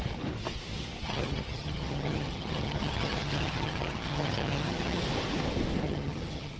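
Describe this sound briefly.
Splitboard sliding and carving down a snow slope, its base and edges hissing and scraping on the snow, under loud wind buffeting on the microphone.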